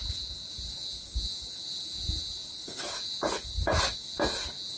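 A wooden spoon scraping and knocking food out of a metal pan onto a plate: faint for the first three seconds, then several soft knocks and scrapes. A faint steady high hiss lies underneath.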